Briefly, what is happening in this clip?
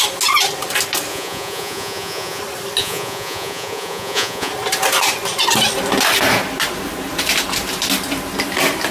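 Scattered clicks and knocks as kitchen things are handled.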